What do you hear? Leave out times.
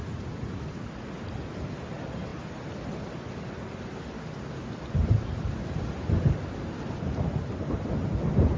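Steady rain falling on concrete pavement, a dense continuous patter of drops.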